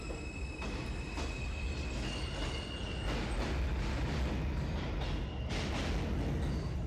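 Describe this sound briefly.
R160A subway train accelerating away from the station.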